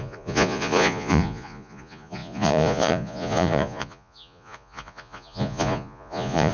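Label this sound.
tool chest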